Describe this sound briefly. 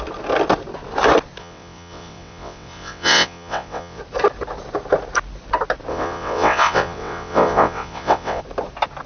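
Hand teardown of a plastic air-purifier housing: screws being undone with a screwdriver and plastic panels handled and set down on a bench, giving scattered clicks, knocks and scrapes.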